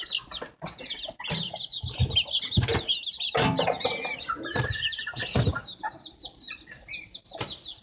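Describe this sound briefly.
Caged vulture feeding and moving about in a wire-mesh cage: wings flapping, with scattered knocks and scuffs against the cage floor and frame, and short calls now and then.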